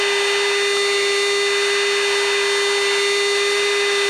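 Aircraft intercom or radio audio with no one talking: a steady electrical whine of one fixed pitch over a constant rushing hiss of jet cockpit noise.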